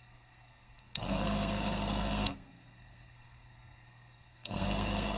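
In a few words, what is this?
desoldering pump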